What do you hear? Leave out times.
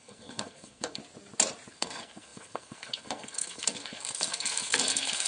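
Gupchup (panipuri) puris deep-frying in hot oil in a kadai, with a wire spider strainer clicking and scraping against the pan.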